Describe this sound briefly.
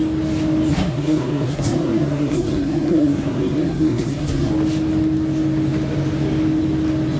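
A ferry's engines and on-board machinery droning, a constant hum with a steady held tone over it, at an even level throughout.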